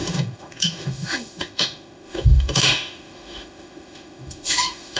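Plastic water bottle being handled and drunk from: scattered clicks and crackles of thin plastic with swallowing, and one louder crackle about three seconds in.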